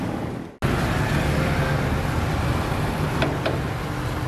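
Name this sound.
traffic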